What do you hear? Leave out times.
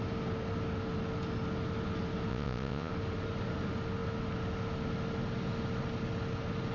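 Wirtgen W1200F cold asphalt milling machine running at work, its diesel engine and cutting drum making a loud, steady drone as it grinds up the old road surface, with a steady whine over it.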